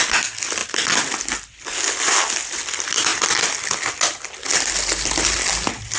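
Bubble wrap and a plastic bag crinkling and rustling in uneven spurts as hands unwrap a parcel.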